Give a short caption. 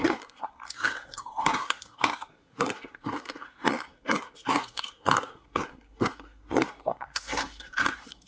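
Close-miked chewing of crumbly green food chunks.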